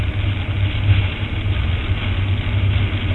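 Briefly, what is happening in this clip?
Motorcycle engine running while riding at road speed, under a heavy low rumble of wind and road noise.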